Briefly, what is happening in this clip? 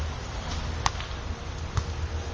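A volleyball being struck by players' hands and arms during a beach volleyball rally.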